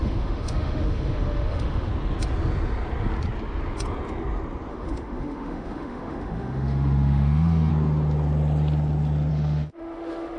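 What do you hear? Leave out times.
Steady rumbling ride noise: wind on the action-camera microphone mixed with passing motor traffic.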